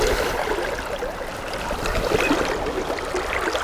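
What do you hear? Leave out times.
River water rushing and gurgling close around a wading angler, with a few brief splashes.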